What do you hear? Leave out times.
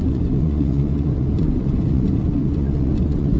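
A Boeing 737-800's two CFM56-7B26 turbofans at takeoff thrust during the takeoff roll, heard inside the cabin over the wing: a loud, steady low roar with runway rumble.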